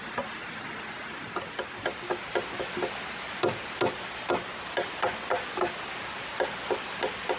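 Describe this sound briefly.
A tool striking wood.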